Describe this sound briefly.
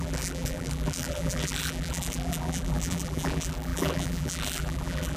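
Felt-tip marker writing on paper: a string of short, faint strokes as characters are written out one after another.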